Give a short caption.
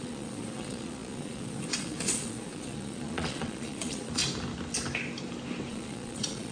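Close-up eating sounds: scattered wet clicks and smacks of chewing seafood, with fingers picking at the pieces, over a faint steady hum.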